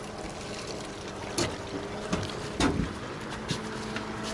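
Knocks and one heavy thump on a moored motorboat's hull, about three seconds in, as a man climbs aboard. Wind and water noise run underneath, and a steady low hum starts near the end.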